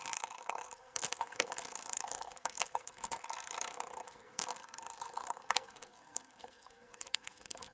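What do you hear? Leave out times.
Screws being backed out of the plastic case of an 18 V lithium battery pack, with scraping, creaking plastic and many small clicks as the case is handled and pulled open.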